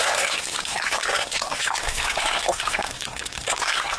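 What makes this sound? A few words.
water splashing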